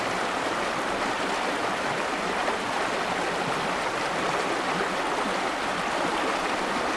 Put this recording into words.
weir at salvey creek, the city, the country & me: january 3, 2014